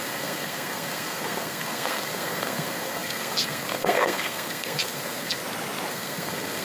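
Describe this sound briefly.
Fly reel clicking in a rapid, even buzz as a hooked fish pulls line off the spool.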